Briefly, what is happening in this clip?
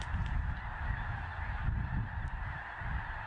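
A huge flock of snow geese calling all at once: countless overlapping high calls merging into one continuous din, with a steady low rumble underneath.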